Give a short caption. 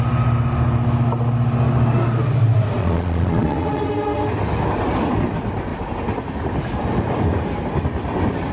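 A WDP4 diesel locomotive with an EMD two-stroke engine passing close at speed.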